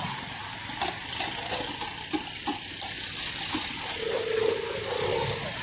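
Cut potatoes deep-frying in a pot of hot oil, a steady sizzling hiss, with several light metallic clinks from the wire fry basket as it is lifted and shaken. A brief tone sounds about four and a half seconds in.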